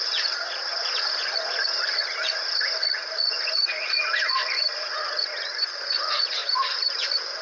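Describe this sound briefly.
Bush soundscape: a steady high insect drone under many short, falling bird calls.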